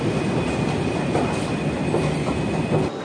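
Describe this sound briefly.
Metro station escalator running: a steady mechanical rumble and hum with a thin high whine and occasional light clicks.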